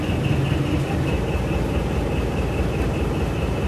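Mini dump truck's engine idling steadily, with a high tone pulsing about four times a second that fades out about halfway through.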